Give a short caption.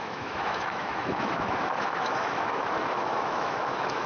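A car passing on the nearby road.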